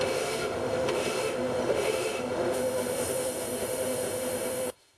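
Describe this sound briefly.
Metal lathe turning a taper on a silver-steel shaft with a carbide insert tool: the cut gives a steady whine of several pitches, broken by short gaps.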